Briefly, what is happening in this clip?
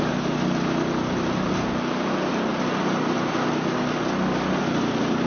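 Small gas engine of a portable bandsaw sawmill running steadily under load while the saw head is pushed along a log and the band blade cuts through it.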